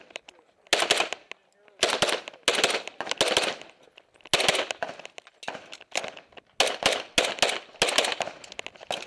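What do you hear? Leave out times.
Handgun fired rapidly in pairs and short strings, with brief pauses between strings, as the shooter runs a timed practical-shooting course of fire.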